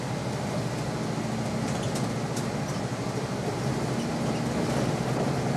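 City bus engine and road noise heard from inside the cabin while the bus moves slowly in traffic: a steady hum and rumble.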